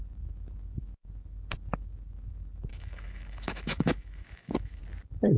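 Clicks and bumps of a headset microphone being handled, over a low electrical hum. A brief louder sound slides down in pitch near the end.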